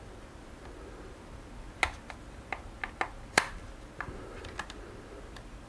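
A run of about ten sharp plastic clicks and snaps, the loudest near the middle, as the clip-fastened plastic shell of a Xiaomi Mi Drone 4K remote controller is prised apart by hand.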